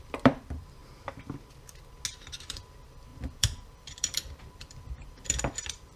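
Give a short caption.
Hand tools clicking and scraping on a motorcycle gearbox shaft as a steel snap ring (circlip) is worked off it with circlip pliers and a pick. Irregular small metallic clicks and taps, with a few sharper knocks.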